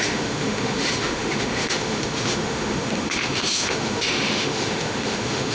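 Playing-card-sized tarot cards being handled: a few faint, short papery slides and flicks as cards are moved through a hand-held fanned deck, the loudest about three and a half seconds in.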